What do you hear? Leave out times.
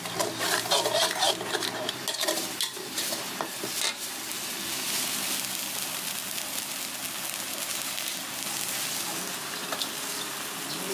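A metal spatula scrapes and stirs red chili paste in oil around a steel wok.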